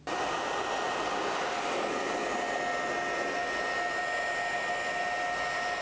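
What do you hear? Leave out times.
Electric heat gun blowing steadily, with a fan-motor whine, as it heats the rear wheel-arch lip so the steel can be rolled without the paint cracking.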